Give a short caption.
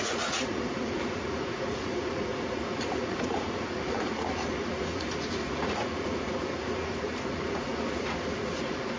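Rapid hand scrubbing of the rusted sheet-metal top of an electrical box, abrasive strokes scraping off rust.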